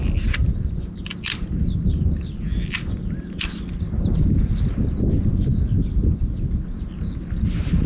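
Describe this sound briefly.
Wind buffeting the microphone, with rustling and a few sharp clicks and snaps as a wire-mesh fence is worked free of its posts with a utility knife.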